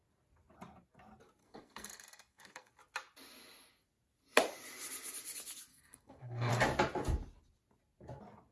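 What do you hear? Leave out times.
Intermittent handling noises from working on a portable sewing machine by hand: irregular clicks, knocks and rustling as it is threaded and adjusted, with no motor running.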